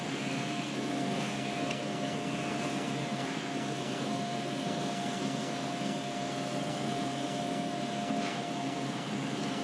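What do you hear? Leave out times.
Cotton gin machinery running steadily: a constant noise of fans and motors with a steady whine held throughout.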